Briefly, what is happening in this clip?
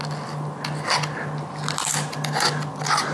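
Boning knife scraping along beef short rib bones while membranes are cut and torn away from between the ribs: a series of short scrapes and crackles.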